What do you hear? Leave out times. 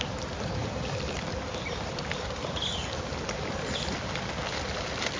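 Steady outdoor background noise, an even hiss with a low rumble.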